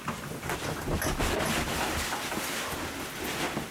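Quick footsteps and a heavy thump, a person dashing across a bedroom and landing on a bed, the loudest impact about one and a half seconds in. This is followed by the rustle of blankets as he settles under them.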